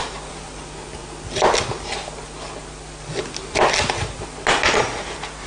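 Kitchen knife slicing pointed gourds on a cutting board: about five sharp, irregularly spaced knocks as the blade goes through and strikes the board, two of them in quick succession near the end.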